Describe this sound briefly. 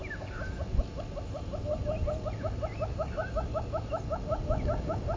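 Wild birds calling.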